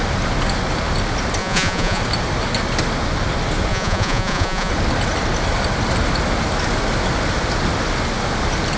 Recording of a heavy storm with hailstone and thunders.
AB stereo recording (17cm) made with Sennheiser MKH 8020 on Sound Devices Mix-Pre6 II.
województwo małopolskie, Polska, 9 July 2021